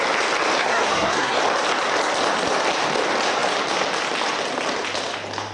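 A theatre audience applauding: steady clapping that tails off near the end.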